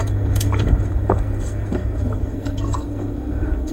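Hollow clay blocks clinking and knocking against one another as they are set down and stacked: one sharp clink right at the start, then a few lighter knocks, over a steady low hum.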